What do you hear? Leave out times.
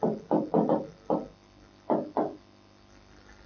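Chalk knocking and scraping against a blackboard as a word is written.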